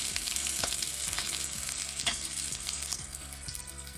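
Chopped garlic and onion sizzling in hot oil in a wok while a metal ladle stirs them, scraping and knocking against the wok with many short strokes. The stirring is noisy, and the sizzle thins a little near the end.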